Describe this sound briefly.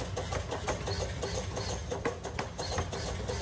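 Power forging hammer pounding a red-hot steel block held in tongs on its anvil: a rapid, steady run of blows over a constant low machine hum.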